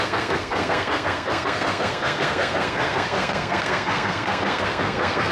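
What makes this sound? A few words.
steam locomotive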